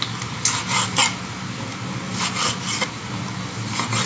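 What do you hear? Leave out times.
Large kitchen knife slicing raw meat on a wooden cutting board, the blade scraping and knocking on the wood in irregular strokes.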